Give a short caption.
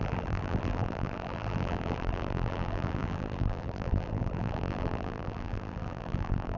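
Wind gusting on the microphone, an uneven low rumble over the wash of sea waves on the beach.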